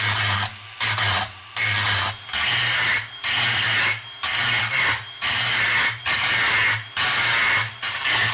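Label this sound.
rotary tool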